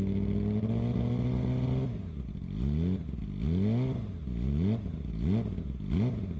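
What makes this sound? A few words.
motorcycle exhaust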